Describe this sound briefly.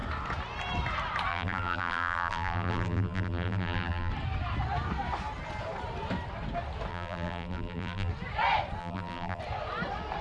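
Many overlapping voices shouting and calling out across a softball field, with a steady low rumble underneath.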